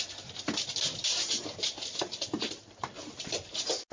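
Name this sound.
dog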